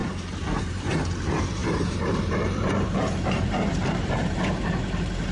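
Small six-coupled steam tank engine chuffing as it moves off slowly, about three exhaust beats a second, with hissing steam. The beats fade about four and a half seconds in, leaving a steady low rumble.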